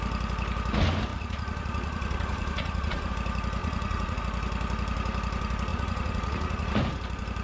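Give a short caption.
Wood-Mizer LT40 sawmill's engine running steadily.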